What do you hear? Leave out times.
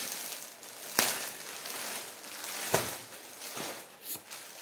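Clear plastic garment packets crinkling and cloth rustling as kurtis are pulled out and shaken open, in irregular handling noises.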